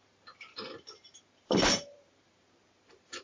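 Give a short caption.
Metal gearbox parts and tools clinking and knocking as they are handled and fitted.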